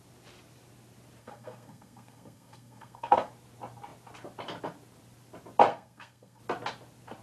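A series of irregular knocks and clicks, the loudest about three seconds in and again near six seconds, over a steady low hum.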